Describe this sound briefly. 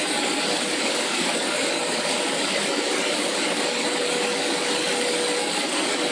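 CPP three-layer co-extrusion cast film line running: a steady, loud machine noise full of hiss.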